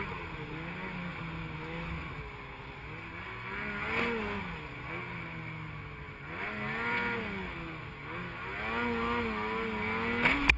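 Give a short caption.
Snowmobile engine running under way, its pitch rising and falling over and over with the throttle.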